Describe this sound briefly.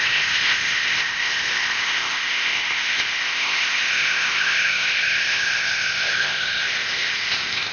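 Battery-operated TrackMaster Thomas toy engine running along plastic track: its small geared motor gives a steady high whine over a mechanical rattle.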